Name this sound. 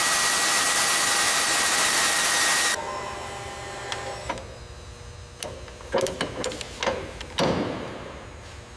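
electric motor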